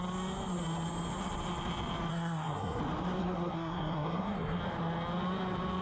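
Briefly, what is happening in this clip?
175cc two-stroke shifter kart engine at racing speed, pulling hard out of a slow corner and accelerating, its pitch climbing and briefly dipping a few times as it shifts up through the gears.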